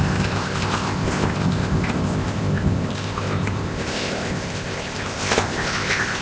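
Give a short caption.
Sea water lapping and washing against seaweed-covered rocks.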